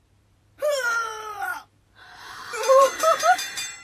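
Women's overwhelmed fangirl reaction sounds: a falling, high-pitched wail about a second in, then breathless gasping with short squeaky cries.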